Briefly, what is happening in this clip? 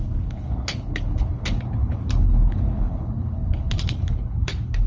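Ratchet wrench clicking in short, irregular runs while the connecting-rod cap nuts on a MerCruiser 3.0 L crankshaft are turned down to a first-pass torque of 20 foot-pounds, over a steady low hum.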